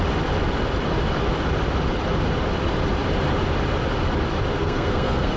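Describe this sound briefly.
Steady cockpit noise of a Cessna Citation Bravo jet in flight: rushing airflow and the hum of its twin turbofan engines, with a faint steady whine, unchanging throughout.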